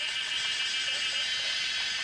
中路坑, 埔里鎮桃米里 - Cicada and Dogs barking
Cicada sounds, Dogs barking
Zoom H2n MS+XY
6 June 2016, 18:13